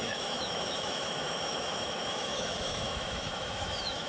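Propane camp stove burner turned up to a strong flame under a stainless steel pot, a steady hiss as it heats water for coffee.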